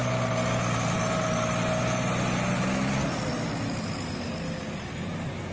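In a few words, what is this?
tractor engine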